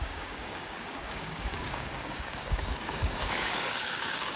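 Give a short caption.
Steady rush of flowing river water, with a wooden spatula stirring and knocking in a cast-iron wok of stew.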